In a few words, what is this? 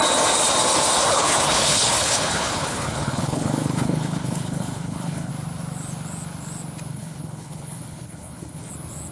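jet airliner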